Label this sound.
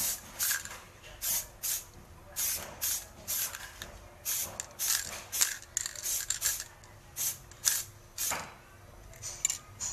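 spray can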